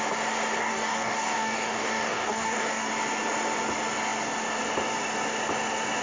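Handheld electric hair dryer running steadily, a constant whine over the rush of blown air, aimed at a price sticker on a cardboard-and-plastic box to heat its adhesive. A few faint ticks of fingers on the box are heard through it.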